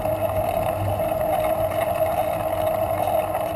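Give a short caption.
Steady droning rush of wind and road noise picked up by a camera on a moving bicycle.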